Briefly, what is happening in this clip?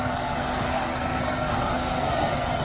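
John Deere 6930 tractor's six-cylinder diesel engine running steadily under load while pulling a rotary hay rake, with a constant hum.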